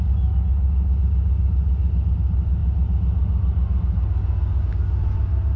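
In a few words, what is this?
diesel locomotive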